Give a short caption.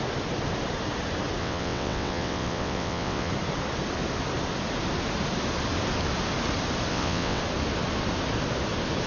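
Waterfall pouring: a loud, steady rush of falling water whose tone shifts slightly a few times.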